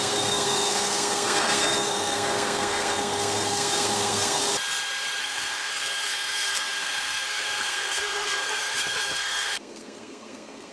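Vacuum running, its clear flexible hose sucking up polycarbonate chips from a CNC router bed. Its tone shifts about four and a half seconds in, and it stops abruptly about nine and a half seconds in, leaving quiet room noise with a small click near the end.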